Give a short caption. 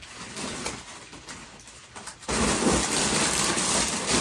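Rustling and crinkling of gift packaging being handled and opened.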